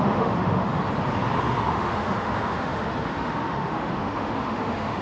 Sound effects > Vehicles
cars passing4
Multiple cars driving on a busy wet asphalt road, 10 to 20 meters away. Recorded in an urban setting in a near-zero temperature, using the default device microphone of a Samsung Galaxy S20+.
car, cars, road, street, traffic